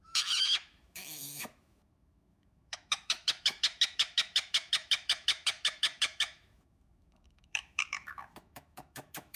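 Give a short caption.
Indian ringneck parakeet calling: a short rising chirp.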